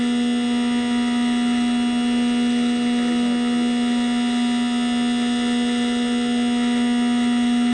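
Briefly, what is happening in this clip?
Skywalker X8 drone's electric pusher motor and propeller running at a steady cruise, heard close up from inside the airframe as a loud, unchanging buzzing tone.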